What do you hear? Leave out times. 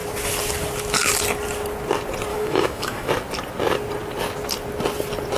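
Close-miked eating sounds: chewing, wet mouth clicks and smacks as rice and rohu fish curry are eaten by hand.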